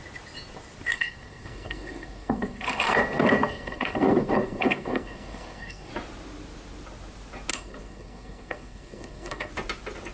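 Small metal parts of a bandsaw being handled and fitted by hand: scattered clicks and clinks of bolts and the table's trunnion bracket. There is a louder cluster of knocks and rattles about three seconds in, and a run of light ticks near the end.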